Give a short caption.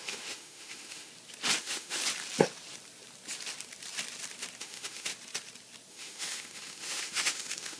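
Thin plastic bag crinkling and rustling in irregular spurts as a cat paws and bites at it.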